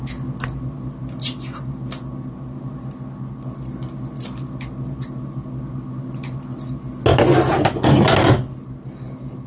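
Scissors and a roll of heat tape being handled: a scatter of light clicks and snips, then a loud rasping burst in two parts lasting over a second, about seven seconds in, as the tape is pulled off and cut.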